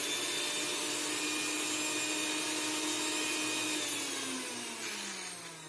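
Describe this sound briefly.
Electric mixer grinder (mixie) switched on, its motor whining up to speed and running steadily as it grinds roasted pigeon peas, dried red chillies, garlic and coconut into a chutney with almost no water.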